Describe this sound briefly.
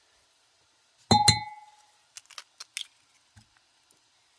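Glass food-chopper bowl being handled as ingredients go in.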